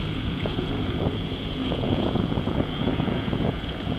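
Wind buffeting the microphone in uneven gusts, over the faint, steady drone of a distant twin-engine floatplane's propellers as it taxis on the water.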